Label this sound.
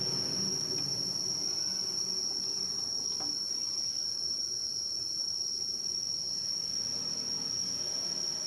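insects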